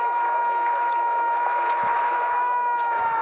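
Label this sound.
siren-like tone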